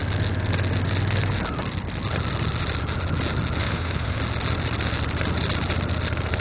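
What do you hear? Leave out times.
Motorcycle riding a gravel track.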